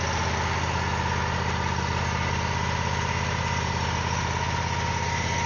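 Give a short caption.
Engine of a 2012 Exmark Turf Tracer walk-behind commercial mower idling steadily, a low even hum.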